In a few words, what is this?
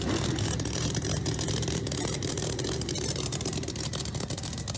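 race car engine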